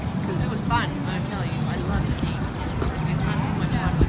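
Indistinct voices of people talking, over a steady low rumble.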